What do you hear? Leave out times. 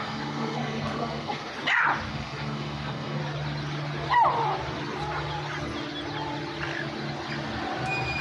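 Francolin (Irani teetar) calling.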